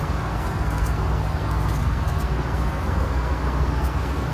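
Steady low outdoor rumble with no clear single source, and a few faint light ticks.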